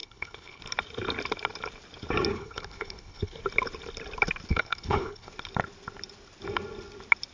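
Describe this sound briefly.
Water sloshing and gurgling around a snorkeling spearfisher's camera at the surface, in irregular short bursts, with scattered sharp clicks and knocks.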